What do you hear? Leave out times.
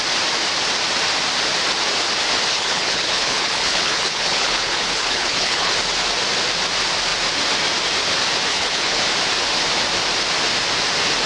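Heavy rain pouring steadily onto trees and foliage, a continuous even hiss.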